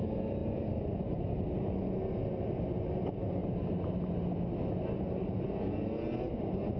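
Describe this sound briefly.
2007 Ski-Doo Rev 440 snowmobile's two-stroke engine running under way along the trail.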